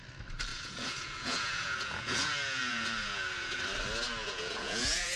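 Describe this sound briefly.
Dirt bike engine running and revving up as the bike pulls away.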